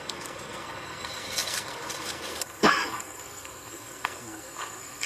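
A macaque gives one short, loud cry about three seconds in. A thin, steady, high insect whine runs under it.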